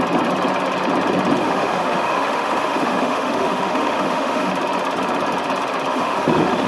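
Film projector running: a steady mechanical whirr and rattle of the film transport, growing a little louder near the end.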